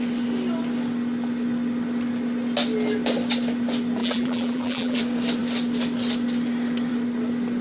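A steady low hum, with a handful of faint, sharp clicks and taps a few seconds in.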